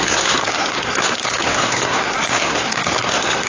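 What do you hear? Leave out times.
A plastic food packet crinkling as it is handled close up, over the irregular crackle of a small wood-burning camp stove.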